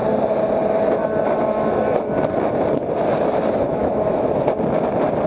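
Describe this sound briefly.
Motorcycles running at highway speed, heard through heavy wind buffeting on a bike-mounted camera's microphone.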